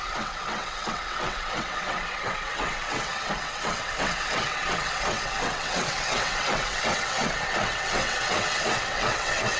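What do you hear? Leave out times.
Southern Railway M7 class 0-4-4T steam tank locomotive working a train of empty coaches up a steep gradient, its exhaust beating in a steady rhythm with the hiss of steam. The beats grow steadily louder as the engine approaches.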